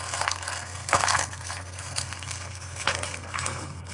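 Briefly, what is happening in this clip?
Plastic bubble-wrap packaging crinkling and rustling in irregular bursts as it is handled and unwrapped.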